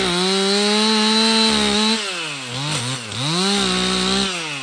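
Stihl MS 362 C 59 cc two-stroke chainsaw running at full throttle, cutting through old boards with a dull, badly stretched chain. About two seconds in the engine speed drops, then it revs up and down a few times.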